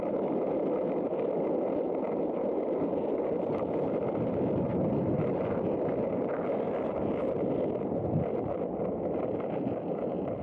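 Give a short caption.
Skateboard wheels rolling fast downhill over rough asphalt: a loud, steady rumble, with a few faint clicks.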